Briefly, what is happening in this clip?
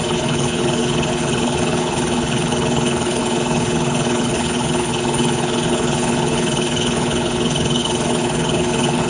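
Steady mechanical hum and whir of a running film projector, several fixed tones over a hiss.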